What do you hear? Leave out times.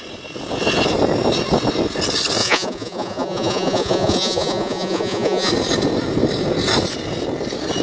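Gas welding torch flame hissing steadily as it welds the steel inside a motorcycle silencer, with a few sharp crackles from sparks.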